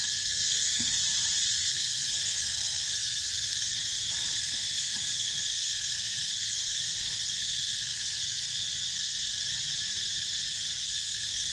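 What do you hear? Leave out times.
Steady, loud, high-pitched insect chorus, cicadas shrilling in the trees.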